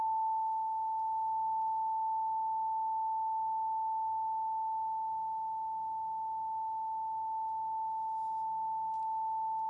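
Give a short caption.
Steady 885 Hz pure tone from a loudspeaker driven by a function generator, sounding into a perspex resonance tube closed at one end.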